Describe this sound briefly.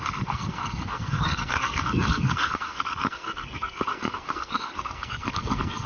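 Dogs panting steadily.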